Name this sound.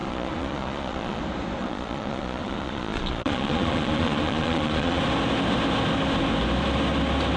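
fire truck engine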